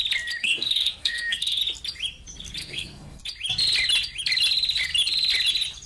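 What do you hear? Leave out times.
Tailorbird lure recording.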